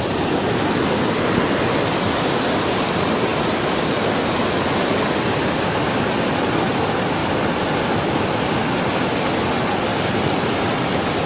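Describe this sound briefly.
Swollen, muddy stream in spate rushing over and around boulders: a steady, fairly loud rush of water.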